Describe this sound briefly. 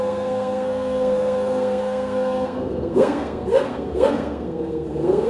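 Toyota TS010's naturally aspirated 3.5-litre V10 racing engine warming up, the throttle blipped again and again so the revs rise sharply and drop back.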